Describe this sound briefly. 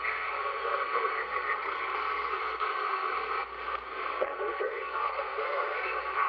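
Single-sideband voice traffic on a Uniden Bearcat 980SSB CB radio tuned to channel 38 LSB (27.385 MHz): distant stations talking without pause over band noise, thin and narrow-sounding through the radio's speaker, with the words hard to make out.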